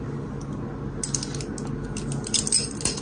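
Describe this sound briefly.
Balisong (butterfly knife) being flipped: sharp metallic clicks and clacks of the handles and blade swinging and knocking together, in irregular clusters.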